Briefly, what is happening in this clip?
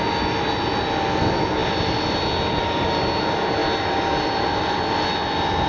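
Tupolev Tu-154M's three rear-mounted Soloviev D-30KU-154 turbofan engines running at taxi power. A steady jet whine with a constant high whistle over the rush of the engines.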